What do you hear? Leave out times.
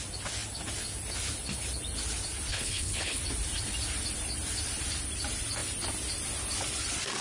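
Hands rubbing and smoothing damp sand and mud on an earthen wall: scratchy rubbing with irregular light clicks and knocks.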